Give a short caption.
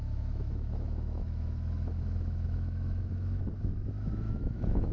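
BMW R1200 GS flat-twin motorcycle engine running on the move, recorded by a camera mounted on the bike, with a heavy low rumble of wind on the microphone.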